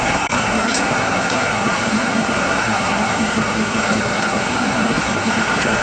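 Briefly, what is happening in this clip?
Circular saw blade running through wood.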